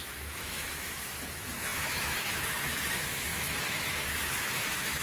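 Water from a handheld shower head spraying and spattering onto areca palm fronds, rinsing dust off the leaves: a steady hiss that gets a little louder about one and a half seconds in.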